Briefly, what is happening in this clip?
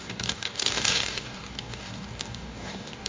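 Plastic zipper storage bag rustling and crinkling in irregular handfuls as gloved hands load marinated pork ribs into it, with a few light knocks against a glass mixing bowl.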